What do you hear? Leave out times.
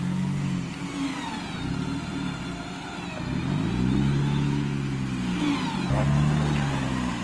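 Jeep Wrangler JK's engine revving up and easing off in several swells as the Jeep crawls over rocks under load.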